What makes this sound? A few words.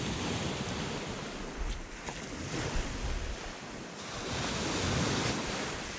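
surf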